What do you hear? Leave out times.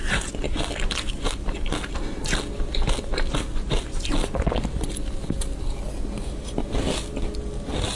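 Close-miked crunching and chewing of shaved ice: a dense, irregular run of sharp crackles as mouthfuls are bitten.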